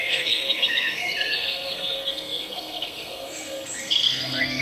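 Songbirds chirping and whistling over a faint steady hiss. The calls are busiest in the first second or so, thin out, then pick up again near the end.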